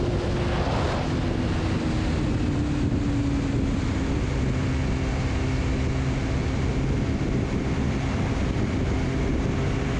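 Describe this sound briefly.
Wind rushing over the microphone of a motorcycle at road speed, with the engine's steady drone underneath.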